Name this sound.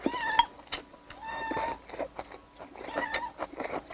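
cat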